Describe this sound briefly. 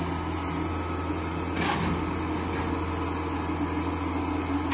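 Kubota DC68G Harvesking crawler combine harvester's diesel engine running steadily under load as the machine climbs steel ramps onto a trailer.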